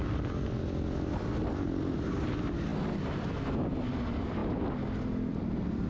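Yamaha sport motorcycle's engine running steadily at cruising speed, heard from the rider's seat over a rush of wind and road noise.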